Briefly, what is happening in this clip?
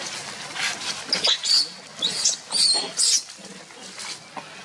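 Long-tailed macaques screaming during a brief attack and scuffle.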